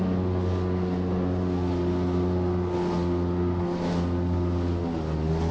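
Personal watercraft (jet ski) engine running steadily under way, its pitch sagging slightly and recovering a few times.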